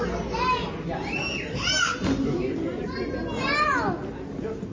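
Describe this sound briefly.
Young children's high voices calling out and squealing over the chatter of a crowd, in a string of short rising-and-falling cries.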